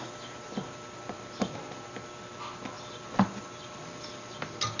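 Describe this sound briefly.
Scattered light clicks and knocks from handling tools and a DVD player's circuit board on a workbench, about seven in all.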